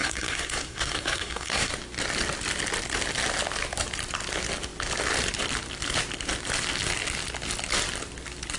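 Clear plastic wrapping crinkling steadily as it is pulled off a 3D printer's extruder assembly by hand, with two sharper, louder crackles about one and a half seconds in and about seven and a half seconds in.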